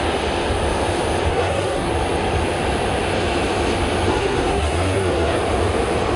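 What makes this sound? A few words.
jet engine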